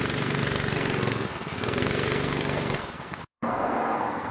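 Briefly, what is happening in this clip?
Off-road go-kart buggy's small 9 hp engine running hard, its pitch rising and falling as it revs up and eases off while the kart drives along a dirt trail.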